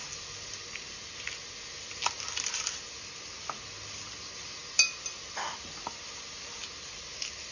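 Knife cutting curly kale off its stems on a plastic cutting board: scattered light taps and clicks of the blade against the board, the sharpest about four and a half seconds in.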